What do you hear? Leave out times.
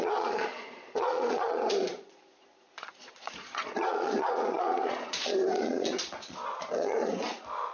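Puppy barking in repeated loud volleys.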